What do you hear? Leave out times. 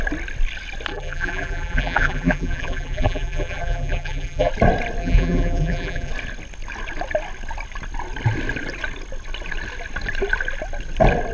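Muffled underwater noise picked up by a GoPro in its waterproof housing.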